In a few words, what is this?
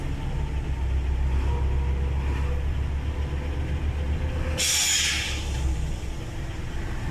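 truck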